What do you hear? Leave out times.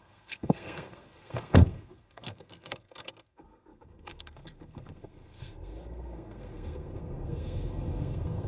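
A driver getting into a car: a series of clicks, knocks and thunks from the door, keys and seat.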